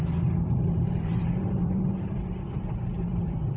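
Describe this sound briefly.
2020 Toyota Supra's 3.0-litre turbocharged inline-six engine and exhaust under way, heard from inside the cabin over road and tyre noise. The low engine drone climbs a little in pitch.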